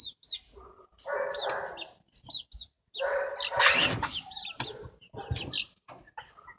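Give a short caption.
Caged vulture feeding and moving about in a wire-mesh cage: wings flapping, with scattered knocks and scuffs against the cage floor and frame, and short calls now and then.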